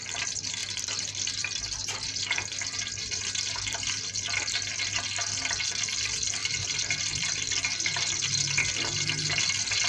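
Cooking oil heating in a steel pot on the stove: a steady hiss with faint crackling that grows slightly louder toward the end as the oil warms up.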